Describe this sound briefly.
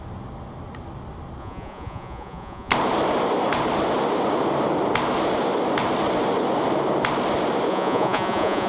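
Bushmaster AR-15 carbine firing in an indoor range lane.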